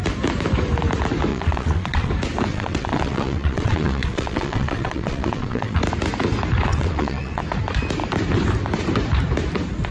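Aerial fireworks display: a rapid, unbroken barrage of shell bursts and crackling over a continuous low rumble.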